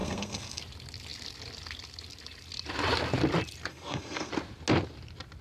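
Water being poured onto seedlings in plastic cell trays, trickling and splashing in uneven spells. A single sharp click about four and a half seconds in.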